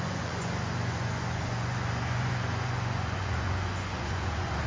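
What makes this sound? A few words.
engine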